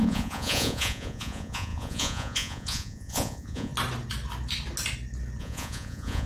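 People chewing and smacking their lips while eating, making a run of irregular short wet clicks, a few a second.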